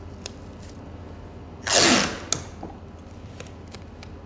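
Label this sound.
masking tape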